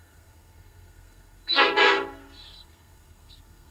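Diesel locomotive horn, from lead unit BL32, sounding two short blasts in quick succession as the grain train departs. Faint bird chirps follow.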